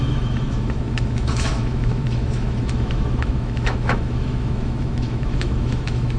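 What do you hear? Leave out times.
Marker pen writing on grid paper: short scratches and taps of the tip, scattered and uneven, over a steady low hum.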